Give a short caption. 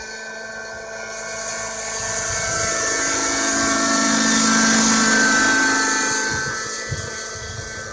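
Radio-controlled Bell 206 LongRanger scale helicopter on a Raptor 50 chassis flying past, its nitro glow engine and rotors making a high, steady whine.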